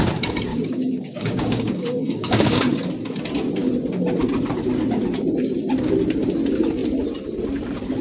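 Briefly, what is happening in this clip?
Domestic homing pigeons cooing continuously, several birds at once in low, wavering coos, with a few brief louder rustles now and then.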